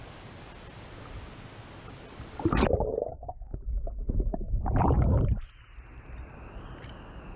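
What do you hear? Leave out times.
Steady rush of flowing water.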